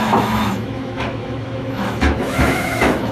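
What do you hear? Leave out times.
Screen-imaging machinery running.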